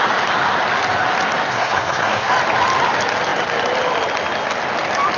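Audience applauding steadily in a large hall, with a few scattered voices in the crowd.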